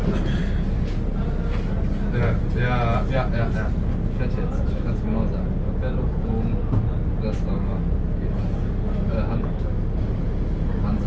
Altstadt-Süd, Köln, Deutschland - Wir haben genug gestanden heute
Riding home in the tram in the evening after a visit to the pub with colleagues.
Cologne, Germany, 1 March